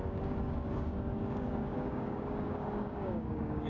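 Infiniti Q50's engine heard from inside the cabin, pulling under light acceleration with its pitch creeping up, then dropping about three seconds in as the automatic gearbox upshifts from third to fourth. Steady tyre and road rumble underneath.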